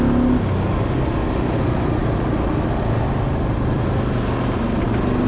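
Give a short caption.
ATV engine running under changing throttle while riding off road.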